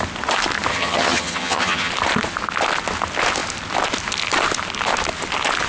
001 - Footsteps On Gravel B
Field-Recording, Footsteps, Rocks, Gravel, Walking, Foley